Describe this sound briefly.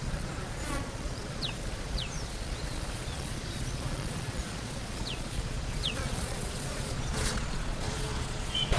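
Ribs squeezed and rubbed by hand in a bowl of turmeric-and-salt water.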